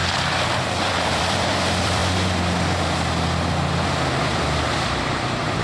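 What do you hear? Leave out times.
Lifted pickup truck's engine revving hard through a mudhole, its pitch rising and falling again and again as the mud tires spin.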